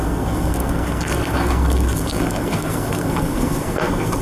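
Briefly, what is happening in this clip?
A person biting into and chewing a burger close to the microphone, with scattered small clicks over a steady low room hum.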